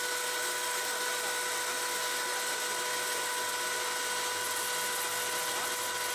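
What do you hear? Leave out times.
Hot air popcorn machine running: a steady mechanical drone with a constant high whine.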